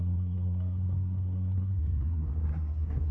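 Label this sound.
motorcycle engine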